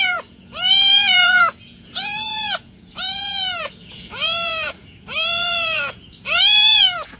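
A kitten meowing over and over: about seven short meows roughly a second apart, each rising and then falling in pitch, the loudest one near the end.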